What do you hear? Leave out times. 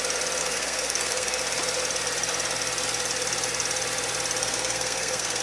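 Steady, unchanging mechanical whir with hiss and a constant hum.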